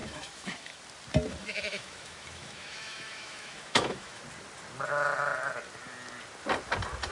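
Zwartbles sheep bleating three times, the longest call about four and a half seconds in, with several sharp knocks in between.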